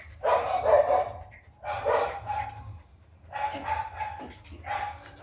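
Dog barking excitedly in greeting: four short bursts, each a second or less long, about a second apart.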